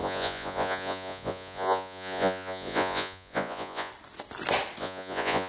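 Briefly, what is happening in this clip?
Plastic shrink wrap being torn and crumpled off a Blu-ray case, an irregular crinkling and crackling.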